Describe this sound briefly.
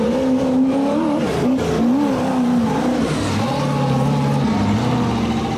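Rock bouncer buggy's engine revving hard under load on a steep dirt hill climb, its pitch rising and falling again and again.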